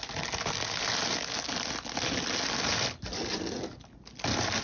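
Hands rustling and crinkling while picking up and sliding clip-on earrings across a textured mat, with a brief break about three seconds in and another around four seconds in.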